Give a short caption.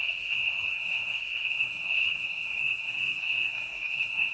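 A steady, high-pitched chorus of night creatures trilling without pause, the ambience of a night scene. It starts abruptly just after the opening.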